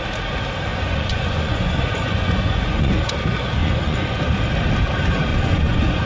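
A vehicle driving along a dirt trail, heard from inside the cab: a steady rumble of engine and tyres, with a couple of faint clicks.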